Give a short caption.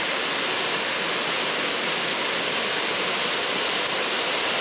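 Flooded mountain stream rushing over boulders: a steady, unbroken rush of muddy floodwater.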